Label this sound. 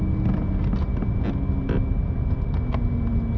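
airplane cabin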